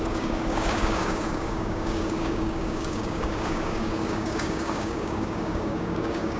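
Commuter ferry under way: its engine runs with a steady, unchanging hum over a constant rushing wash of water and wind.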